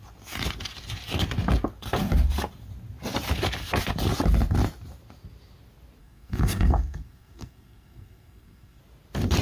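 Paper rustling and crinkling as the glossy pages of a CD booklet are turned and handled, in several short spells with quiet gaps between them, with a sharper rustle near the end as a paper insert is handled.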